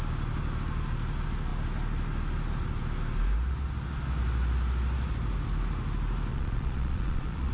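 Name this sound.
truck engine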